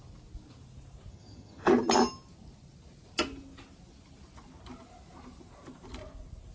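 Metal clinking as pliers and the rusty steel parts of an old geared hand tool knock together: a double clink about two seconds in, a single clink about a second and a half later, then faint small ticks.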